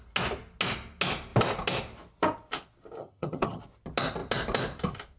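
A hammer striking a flat steel pry bar, driving it in behind a wooden wall cross brace to pry the brace off the studs: about a dozen sharp metal-on-metal blows at two to three a second, with a short pause about halfway.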